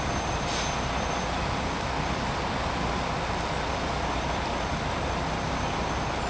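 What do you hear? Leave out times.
Steady city traffic noise, a constant low rumble with hiss.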